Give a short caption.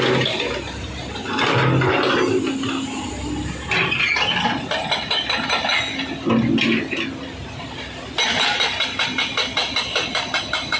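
Komatsu PC130 excavator working among river stones: loud, irregular knocks and clatter of rock over rushing water.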